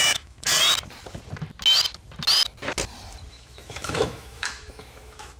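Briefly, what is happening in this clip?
Cordless drill fitted with a star (Torx) bit backing out the screws that hold a Tesla Wall Connector to the wall, in several short whirs.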